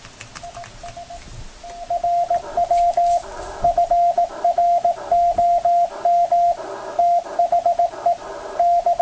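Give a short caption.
Morse code sidetone from an ICOM IC-7610 transmitting CW.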